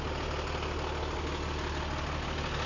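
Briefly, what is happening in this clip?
Scania P94 truck's nine-litre six-cylinder diesel engine idling steadily.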